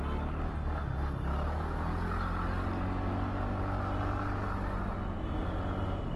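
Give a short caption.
TVS Ntorq 125 scooter riding in city traffic: a steady rumble of engine, road and wind, with the engine note drifting up and down as the throttle changes.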